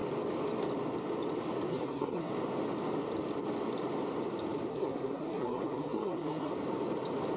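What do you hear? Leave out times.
An ATV running steadily while riding along a dirt road, its engine and road rumble an even, unbroken noise.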